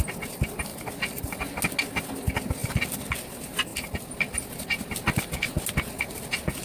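Wooden rolling pin rolling out bread dough on a table: irregular clicks and knocks, a few each second, as the pin is pushed and lifted.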